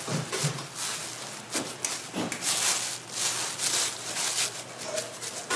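Clear plastic film crinkling and rustling as gloved hands press and smooth it over food in a steel tray, in quick irregular bursts.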